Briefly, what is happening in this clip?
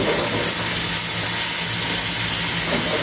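Beef steaks frying in a pan on the stove, a steady sizzle with a faint low hum underneath.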